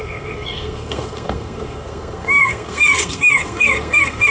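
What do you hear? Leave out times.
Rufous-winged Antshrike singing.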